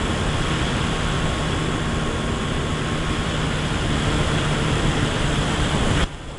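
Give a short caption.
Electric motor and propeller of an RC Tiger Moth model heard from a camera on board.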